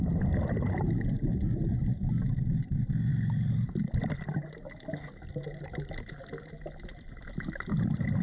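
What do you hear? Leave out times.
A diver breathing through a regulator underwater.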